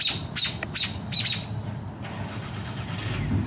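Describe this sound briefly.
American robins giving repeated short, sharp alarm calls in irregular clusters.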